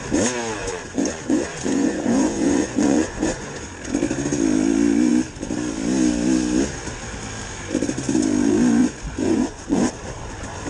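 2019 KTM 300 XC-W TPI two-stroke dirt bike engine under hard riding, revving up in repeated bursts of throttle and backing off between them, its pitch sweeping up on each pull.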